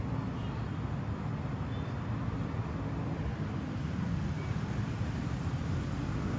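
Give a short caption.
Steady road traffic: the running engines and tyres of passing cars and buses.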